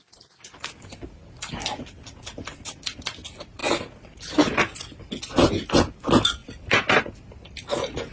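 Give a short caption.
Close-up eating sounds: noodles slurped and chewed, with chopsticks now and then clinking against a metal bowl.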